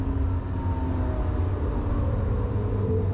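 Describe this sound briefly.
BMW E36 M3's straight-six engine under load on track, heard from inside the cabin: a loud, steady rumble whose pitch climbs and drops several times as the car accelerates and slows through the lap.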